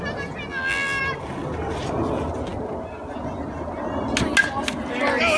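A bat strikes a pitched baseball with one sharp crack near the end, over a murmur of spectators' voices. A high-pitched held shout comes about half a second in, and shouting starts right after the hit.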